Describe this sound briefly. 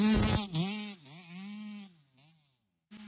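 Suzuki RM85 85cc two-stroke dirt bike engine run hard, its pitch climbing and dropping again and again as it accelerates. It swells loud as the bike comes close several times.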